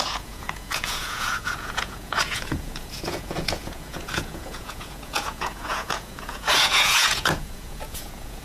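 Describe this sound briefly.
Paper and cardboard handling: a CD booklet's pages and a cardboard digipak sleeve rustling and clicking under the hands.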